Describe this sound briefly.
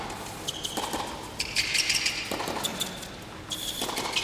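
Tennis serve and rally on an indoor hard court: racket strikes on the ball, each echoing briefly in the hall, with short high squeaks of shoes on the court.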